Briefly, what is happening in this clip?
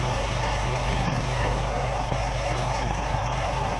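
Small gas engine of a Craftsman 27-ton log splitter running steadily while its hydraulic ram drives the wedge through a large firewood round.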